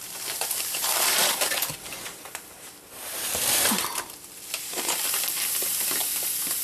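Granulated sugar being scooped and poured with a metal measuring cup into a plastic container: scraping and rustling in irregular bursts, then a steadier grainy hiss in the second half.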